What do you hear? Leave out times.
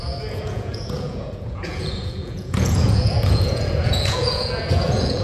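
A basketball being dribbled and bouncing on a hardwood gym floor, many sharp thuds echoing in a large gymnasium, over players' voices calling out.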